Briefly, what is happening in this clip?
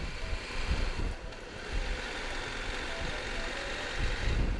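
Motorcycle engine running under way on the road, with heavy wind buffeting on the microphone.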